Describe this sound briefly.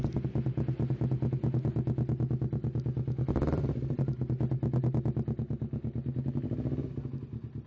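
Kawasaki Ninja 250R's parallel-twin engine idling through an R9 Racing aftermarket slip-on muffler.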